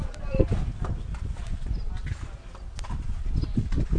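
Footsteps of a person walking, under a low rumble, with faint voices in the background.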